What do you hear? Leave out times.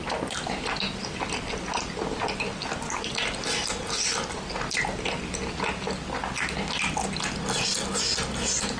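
A person chewing and slurping saucy meatballs close to the microphone: irregular wet smacks and mouth clicks, with occasional clinks of a metal fork against a glass bowl.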